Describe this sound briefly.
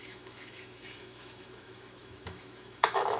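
Kitchen knife slicing a cucumber against a plastic cutting board: soft, faint cutting clicks.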